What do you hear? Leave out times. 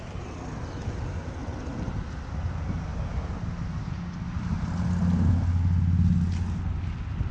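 Motor traffic rumbling past, with wind on the microphone.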